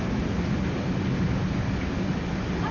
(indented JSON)
{
  "title": "Portugal - Noite",
  "date": "2018-07-13 01:31:00",
  "description": "ATLAS Melgaço - Sound Workshop",
  "latitude": "42.10",
  "longitude": "-8.29",
  "altitude": "75",
  "timezone": "Europe/Lisbon"
}